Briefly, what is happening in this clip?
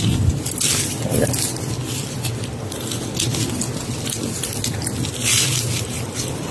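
Lemon tree being pruned by hand.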